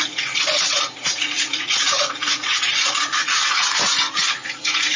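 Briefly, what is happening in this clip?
Twin-shaft shredder's toothed cutters grinding and tearing apart a finned metal part: continuous metallic crunching and rattling with many sharp clanks, over a steady hum from the drive.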